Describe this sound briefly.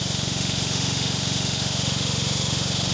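A small boat's motor running steadily as the boat travels, a constant pitched drone with an even pulse.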